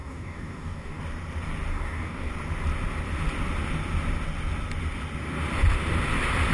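Wind rushing over a handlebar-mounted camera's microphone, mixed with mountain bike tyres rolling on a dirt trail, growing steadily louder as the bike picks up speed downhill. A couple of low, heavy thumps come near the end as the bike hits bumps in the trail.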